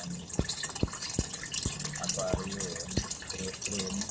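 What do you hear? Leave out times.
Water from a small submersible pump's return hose splashing into a washing-machine-tub goldfish pond. It makes a steady hiss broken by many separate drip-like plops.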